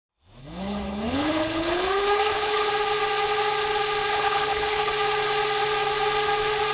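Homemade radial brushless electric motor with a two-blade propeller spinning up about half a second in, its whine rising in pitch and then holding steady at a high pitch.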